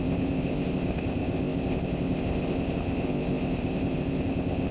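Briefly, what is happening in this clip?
BMW R1200 GS boxer-twin engine running under way on a dirt and grass track, heard from on the bike.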